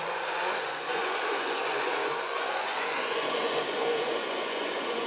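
FM static hiss from a portable full-band radio receiver's speaker, tuned with squelch off to a very weak FM signal around 93.9 MHz, while searching for distant stations by sporadic-E propagation. The noise is steady, with no clear programme audio above it.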